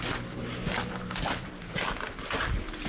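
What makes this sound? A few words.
footsteps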